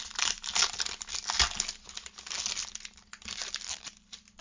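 Foil wrapper of a Panini Chronicles football card pack being torn open and crinkled. It is loudest in the first two seconds and thins out toward the end.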